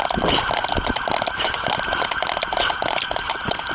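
Body-worn police camera rubbing and knocking against the wearer's uniform and gear as he runs: an irregular, crackling rustle of many small clicks and scrapes.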